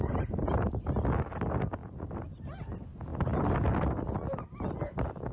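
Greyhound pup yipping and whining in play, over loud, rough, scuffling noise. A short cry that rises and falls comes about three seconds in.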